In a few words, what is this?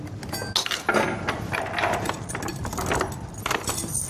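metal clinking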